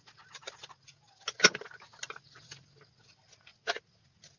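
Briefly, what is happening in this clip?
Scattered light clicks and taps of thin wooden sticks and a small wooden frame being handled.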